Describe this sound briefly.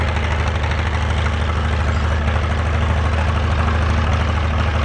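Diesel engine of an International Harvester TD-18 crawler tractor running steadily under load as it pulls freight sleighs over snow.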